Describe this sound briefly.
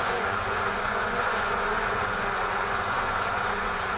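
Quadcopter drone's electric motors and propellers whirring steadily, heard up close from the camera on the drone itself.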